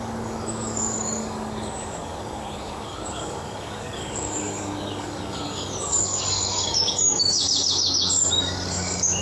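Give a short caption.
Birds chirping.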